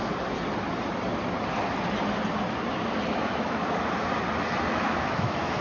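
NSW 42 class diesel-electric locomotive, with its EMD two-stroke V16 diesel, running steadily as it approaches: an even engine rumble with rail and train noise, no horn.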